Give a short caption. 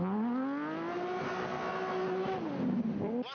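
Race car engines revving up and down over and over as the cars slide sideways on a snow and ice track.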